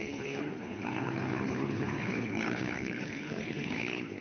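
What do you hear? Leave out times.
Dirt bike engines revving during a motocross race, the pitch rising and falling as the riders accelerate and ease off.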